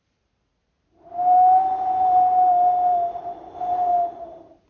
132 Wildwood Rd
My friend Dylan making a sound that sounds like wind or maybe a train
friend, train, Wind